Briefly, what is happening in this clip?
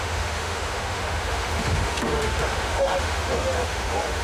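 Outdoor traffic ambience: a steady low rumble and hiss of city traffic.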